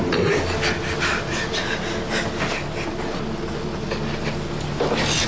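A man gasping and breathing hard in bed, with a sharp gasp about half a second in and another near the end, over a low steady hum.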